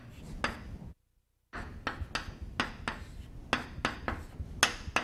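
Chalk tapping and scraping on a chalkboard as tick marks are drawn along a graph axis: a string of short sharp knocks at uneven spacing, about two a second.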